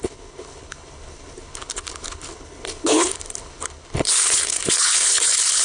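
Clear plastic toy capsule handled with faint clicks, then a sudden loud snap with a short squeak about halfway through as it is opened. From about two-thirds of the way in, a plastic bag holding the model kit crinkles loudly as it is handled.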